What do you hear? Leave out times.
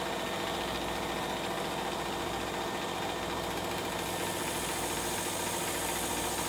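Work Sharp Ken Onion Elite electric belt knife sharpener running steadily with a cloth honing belt loaded with green honing compound, as a chef's knife is drawn through its edge guide.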